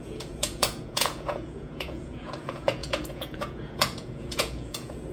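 Irregular sharp clicks and taps, a dozen or so, as the black wing nuts clamping the aluminium lid of an All-American pressure canner are turned down and tightened.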